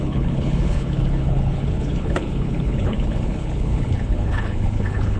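A steady low mechanical rumble with a low hum, which drops slightly in pitch about halfway through, and one sharp click a little under two and a half seconds in.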